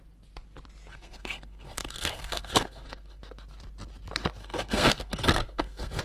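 A handmade paper surprise packet being pulled open: paper tearing and rustling in short scattered bursts, loudest about one and a half and four and a half seconds in.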